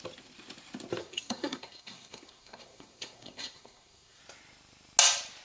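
Screwdriver backing a screw out of the plastic side panel of a 1983 Maico 490 dirt bike: a run of small clicks and ticks from the tool and screw, then one louder, sharp, hissy burst about four and a half seconds in.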